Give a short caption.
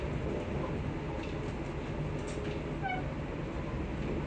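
Passenger train running, heard from inside the carriage: a steady rumble of wheels on rail.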